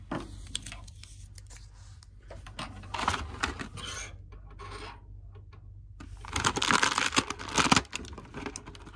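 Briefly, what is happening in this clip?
Clear plastic toy packaging handled and opened by hand: a plastic tray and a clear plastic bag crinkling, rustling and tearing.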